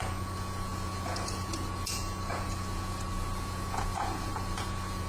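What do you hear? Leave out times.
Scattered small clicks and taps of plastic laptop parts and small screws being handled with a screwdriver.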